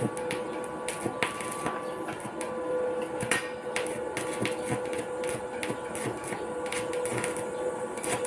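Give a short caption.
Electric arc welding on a metal railing: the arc crackling and sputtering steadily, with a steady hum underneath.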